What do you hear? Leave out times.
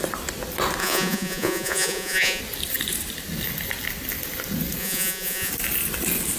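Close-miked ASMR eating sounds of steamed snake being bitten and chewed, with sharp crunchy clicks.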